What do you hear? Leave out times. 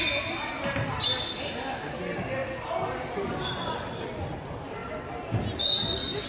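Basketball bouncing on a hardwood gym floor, with short high squeaks and voices echoing in a large gym.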